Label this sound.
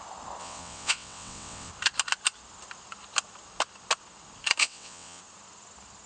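pistol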